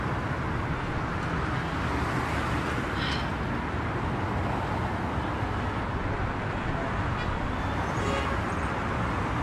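Steady city street traffic noise, a continuous hum of passing cars, with a faint brief high sound about three seconds in.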